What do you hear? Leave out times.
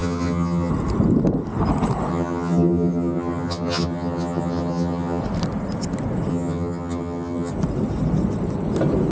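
Road traffic heard from a moving bicycle in city streets: cars passing over a steady low rumble of wind and road noise, with a few light clicks.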